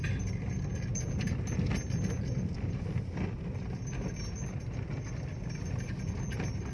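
Interior noise of a car driving slowly on a rough dirt road: a steady low rumble of engine and tyres, with a few light knocks over bumps.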